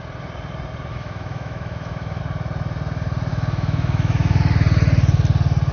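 A small motorbike approaching and passing close by, its engine growing steadily louder and loudest about five seconds in.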